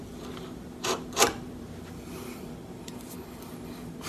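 Freshly honed chisel paring a scrap of walnut: a few short, faint shaving scrapes, the two strongest close together about a second in. The edge is sharp enough to slice the walnut with little effort.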